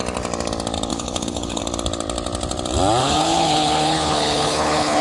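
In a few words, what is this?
power broom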